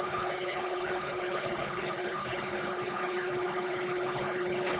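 Cold-forging machine's electric gear motor running steadily, driving its patterned rollers as they press a garland pattern into a 15 mm square steel tube. It comes on suddenly, a continuous hum with a steady whine, and there is a faint click about four and a half seconds in.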